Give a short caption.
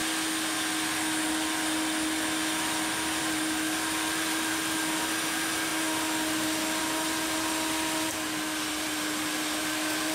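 Small electric drive motor of an H0-scale model railway turntable running as the deck slowly rotates: a steady whine with one constant tone over a light hiss.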